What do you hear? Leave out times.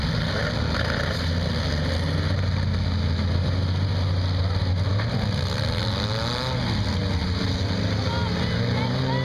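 Many compact-car engines revving and running in a demolition derby, their pitch rising and falling as the cars accelerate and ram one another, with voices mixed in.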